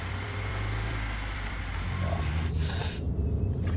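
Small car driving slowly: a steady low engine hum with tyre and road noise. There is a short hiss about three seconds in.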